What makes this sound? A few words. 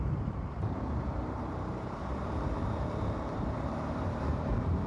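motorcycle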